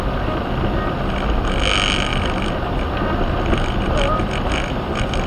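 Car driving on a snowy, slushy road, heard from inside the cabin: a steady low rumble of tyres and engine, with a brief higher hiss about one and a half seconds in and a few short ones later.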